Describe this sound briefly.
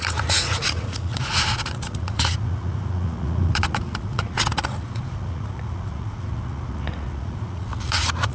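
Scattered scrapes and sharp clicks over a steady low hum.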